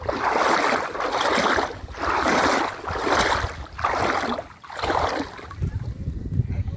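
Footsteps wading through shin-deep river water, a splash with each stride a little under a second apart, about seven in all, stopping about five and a half seconds in; a low rumble follows.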